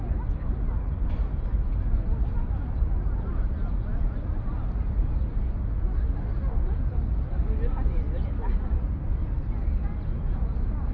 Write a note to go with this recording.
In the park plaza, Tourists from all over, Office workers lunch break, Binaural recording, Zoom H6+ Soundman OKM II